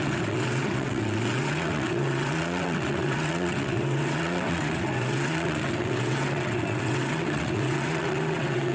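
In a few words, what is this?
truck engine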